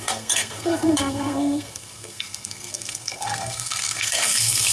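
Chopped dry fruits frying in hot ghee in a kadhai, stirred and scraped around the pan with a spatula. The ghee sizzles, louder near the end.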